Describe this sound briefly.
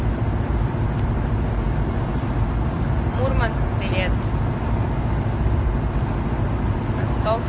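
Steady low rumble of a car's engine and road noise heard from inside the cabin.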